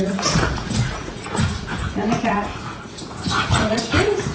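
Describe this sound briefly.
Puppies whining and yipping as they play-wrestle.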